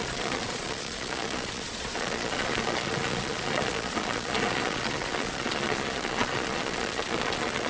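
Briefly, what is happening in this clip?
Steady rain on a window.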